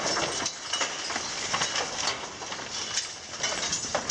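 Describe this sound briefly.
Broken masonry rubble falling and clattering down from a building being demolished.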